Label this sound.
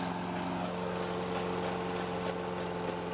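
lawn mower engine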